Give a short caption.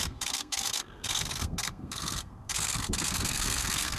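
Camera shutters firing continuous high-speed bursts, a rapid clatter of clicks in several runs that stop and restart with short breaks.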